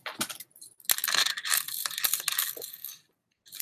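Beads of a long beaded necklace clicking and rattling against each other as it is handled: a few clicks, then a dense rattle from about a second in that stops shortly before the end.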